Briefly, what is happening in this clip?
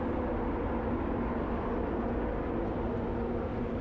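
Steady hum of a destroyer's on-board machinery and ventilation, with wind rumbling on the microphone.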